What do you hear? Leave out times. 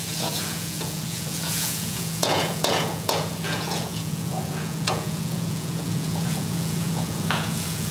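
Steel ladle scraping and stirring a thick paneer masala gravy in a wok over a gas burner, the gravy sizzling, with the scraping coming in irregular bouts. A steady low hum runs underneath.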